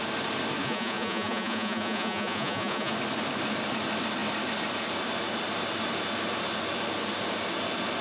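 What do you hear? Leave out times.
Metal lathe running steadily with its chuck spinning while a lathe tool takes cuts on the metal part.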